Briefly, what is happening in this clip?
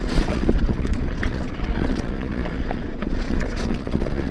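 Mountain bike rolling along a dirt trail: a steady rush of tyre and trail noise, with the bike rattling in frequent small clicks and knocks.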